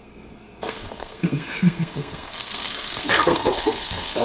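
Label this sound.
frying pan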